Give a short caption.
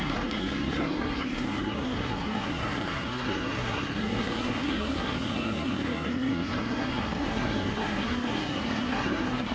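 Enduro motorcycle engine heard up close from the bike itself, running continuously under load with its pitch shifting as the throttle opens and eases.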